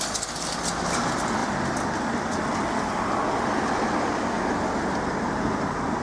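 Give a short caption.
Road traffic.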